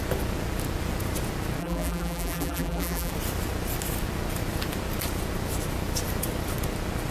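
A narrow paper strip being folded and creased by hand: faint crinkling and small crisp ticks, busiest in the middle, with the sharpest snap about five seconds in.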